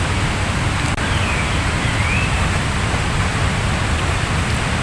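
Steady outdoor background noise, with a single faint bird call that dips and rises about a second in.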